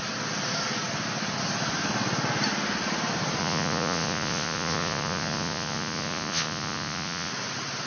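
Steady low hum of a vehicle engine running in the background, with a sharp click about six and a half seconds in and a fainter one near the end.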